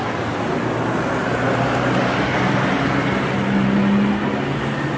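Motorbike engine passing close by, building up and loudest about four seconds in, then fading, over steady street noise.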